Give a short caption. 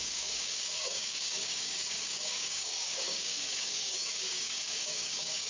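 Chopped meat frying in a wok, a steady hissing sizzle, with a spatula stirring it through the pan.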